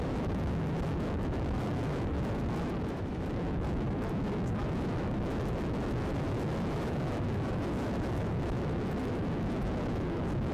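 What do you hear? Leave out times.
Loud, steady wind noise buffeting the camera's microphone on a motorcycle at road speed, with the bike's engine and tyre noise blended in underneath.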